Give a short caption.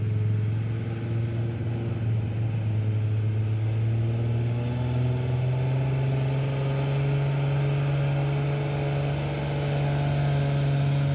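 Loaded diesel cargo truck's engine labouring up a steep grade under full load.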